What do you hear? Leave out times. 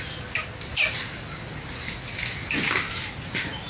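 Small monkeys calling: about six short, sharp, high-pitched squeaks spread irregularly, each one dropping quickly in pitch.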